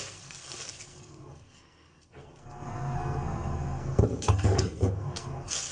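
Plastic bag rustling and crinkling as a hand digs through raw pork hocks inside it. About halfway a low hum sets in, and a few dull knocks of the pieces against each other come near the end.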